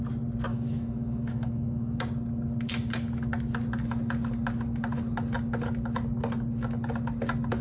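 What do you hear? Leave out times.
A screwdriver backing screws out of a cordless handheld vacuum's plastic housing.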